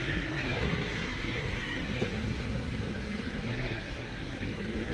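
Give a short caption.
Land Rover Defender 90's engine running and revving up and down as the 4x4 is driven through quarry mud.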